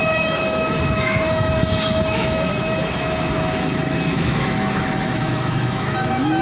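A siren sounding in the street, a sustained wail that falls in pitch and later rises again, over steady traffic noise.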